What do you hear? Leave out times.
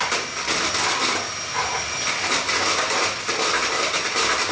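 Electric hand mixer whipping cream in a stainless steel bowl.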